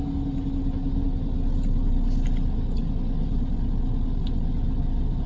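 A Chevrolet Silverado 1500 pickup's engine idling, a steady low rumble heard inside the cab, with a few faint ticks.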